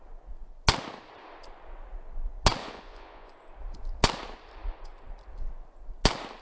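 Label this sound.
pistol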